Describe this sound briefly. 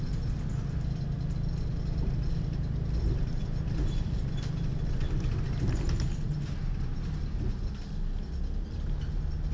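Inside a Mercedes-Benz city bus under way: the engine's steady low drone, rising and falling a little with speed, with occasional rattles and knocks from the cabin fittings.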